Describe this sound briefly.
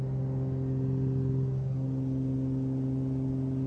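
Steady droning hum of a small aircraft's engines, heard from inside the cabin in flight.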